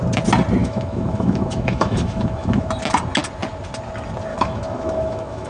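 Sharp pops of tennis balls being struck by rackets and bouncing on a hard court, clustered about half a second in and again around two and a half seconds in, over a steady faint hum.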